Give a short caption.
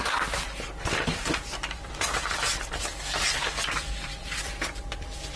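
Paper rustling and light handling knocks as a printed instruction booklet is picked up and opened, in short scattered bursts.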